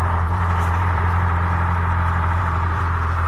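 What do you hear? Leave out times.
Small motor boat's engine running steadily with a low hum while the boat pushes through broken river ice.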